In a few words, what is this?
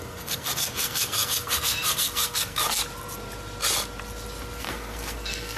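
saw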